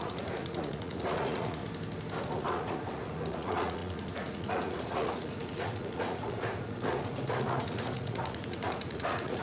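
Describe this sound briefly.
Steel chisel struck with a round metal carver's dummy, cutting into sandstone.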